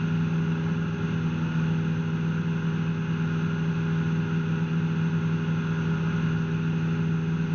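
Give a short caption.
Cessna 172's piston engine and propeller running at a steady, unchanging pitch in flight, heard from inside the cabin.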